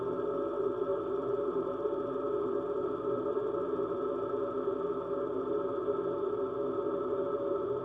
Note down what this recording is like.
While I was cooking eggs at home, I had fun when I put a contact microphone on the pan. Dancing eggs beginning at 2:45 mn !